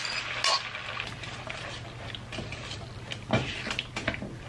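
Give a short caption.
Beaten eggs frying in hot olive oil in a non-stick frying pan, sizzling while a silicone spatula stirs and scrapes them around the pan.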